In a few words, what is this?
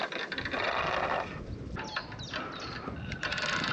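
fishing reel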